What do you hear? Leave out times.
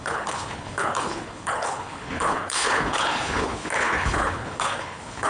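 Table tennis ball clicking off bats and table in quick runs of rallies, broken by short pauses between points, with a few louder smacking hits.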